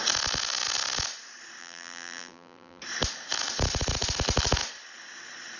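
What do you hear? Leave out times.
MIG welder tacking a nut onto a broken exhaust bolt in an aluminium cylinder head, turned up for deep penetration.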